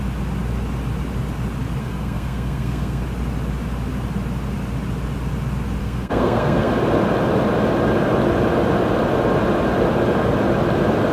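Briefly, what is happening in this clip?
Steady background noise of a halted Shinkansen and its station.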